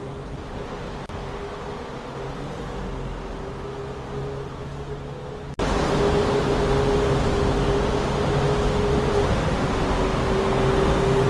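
Car driving slowly: steady engine and road hum with a held droning tone. About five and a half seconds in, the sound abruptly jumps louder and brighter.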